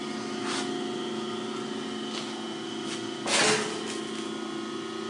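Hobart L-800 80-quart mixer's three-phase motor running with a steady hum. About three and a half seconds in there is a short, loud rush of noise.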